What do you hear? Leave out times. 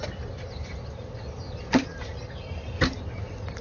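Outdoor ambience of birds calling on and off over a steady low rumble.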